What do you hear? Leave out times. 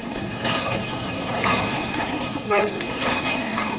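Mutton curry masala sizzling and bubbling on high heat in an open aluminium pressure cooker, stirred and scraped with a wooden spatula, as the water cooks off.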